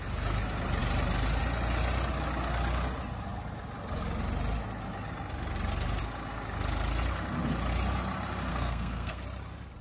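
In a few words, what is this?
tractor engine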